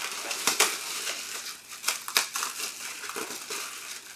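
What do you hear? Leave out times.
Clear plastic wrapping crinkling and rustling, with scattered sharp knocks and taps, as a full-size football helmet is unpacked from its bag and box.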